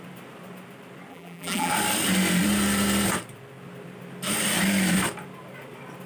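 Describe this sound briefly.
JACK industrial lockstitch sewing machine stitching down the folded hem of a cotton napkin. It runs in three short bursts.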